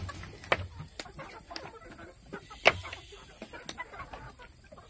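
A flock of chickens clucking, with several short sharp sounds scattered through, the loudest about three seconds in.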